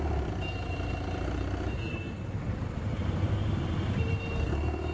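Busy city street traffic heard from among the vehicles: engines of motorbikes, scooters and cars running steadily, with a few short horn toots.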